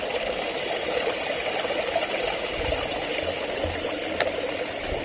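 Small mountain stream splashing steadily down a rocky step in a little cascade, with a single faint click about four seconds in.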